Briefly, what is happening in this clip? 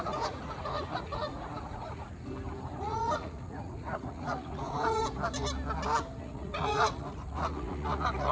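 A flock of Canada geese honking, many short calls overlapping one another throughout.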